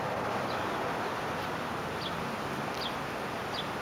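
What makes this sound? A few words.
tennis ball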